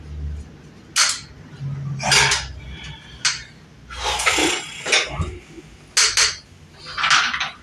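Scattered clicks, clinks and short rustles of hand work with a screwdriver and small metal parts at a ceiling electrical box, about eight separate sounds with gaps between them.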